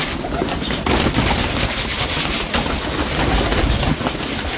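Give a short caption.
A flock of white homing pigeons cooing and flapping their wings as they crowd down onto scattered grain, with a busy rustle of wingbeats and small clicks.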